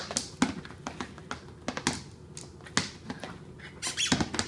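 A small dog's claws clicking and tapping irregularly on a hardwood floor as it hops about on its hind legs. Near the end the taps come thicker and louder, with a short pitched sound among them.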